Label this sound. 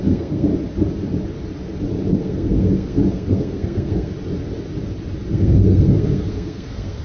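thunder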